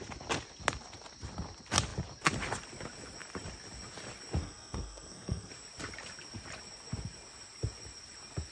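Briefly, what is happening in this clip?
Footsteps on a leaf-strewn dirt trail.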